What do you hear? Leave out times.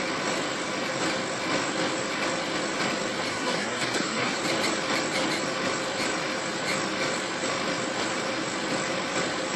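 Laser engraver running while it etches a wine glass turned on its rotary attachment: a steady mechanical whir with a couple of constant tones.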